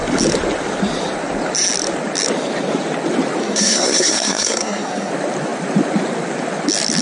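Spinning reel's drag buzzing in several short bursts as a hooked trout pulls line, the longest about a second long, over the steady rush of a shallow creek and the fish splashing at the surface.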